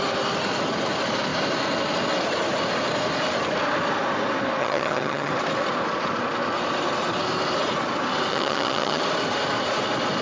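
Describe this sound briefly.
Sur-Ron Light Bee X electric dirt bike being ridden: the electric motor and drivetrain whine, shifting in pitch as the speed changes, over a steady rushing noise.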